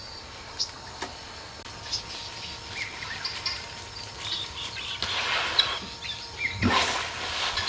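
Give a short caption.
Wild animal sounds at a river: scattered short bird chirps over a faint steady insect hum.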